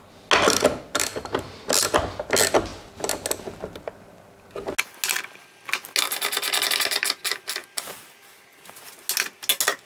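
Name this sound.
ratchet wrench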